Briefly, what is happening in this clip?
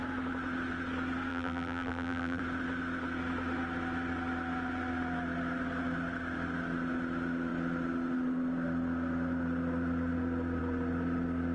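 Super Decathlon's four-cylinder Lycoming engine and propeller droning steadily in aerobatic flight, heard from a camera mounted outside on the wing strut.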